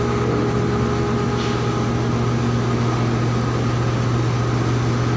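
Floating crane's diesel engine running steadily at constant speed, a loud even low drone with a steady hum above it and a couple of faint clicks early on.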